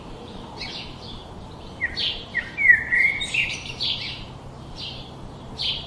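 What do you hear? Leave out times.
Small songbirds chirping: a steady stream of short, high chip notes from several birds.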